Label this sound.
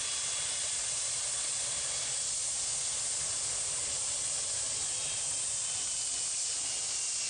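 jet engine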